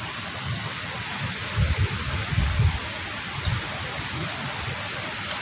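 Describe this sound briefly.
Crickets chirring in a steady, high, continuous drone.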